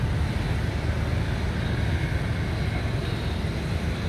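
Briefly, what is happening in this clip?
Steady low outdoor rumble, even and without any distinct events.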